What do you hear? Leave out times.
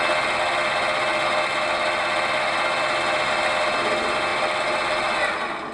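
Metal lathe running.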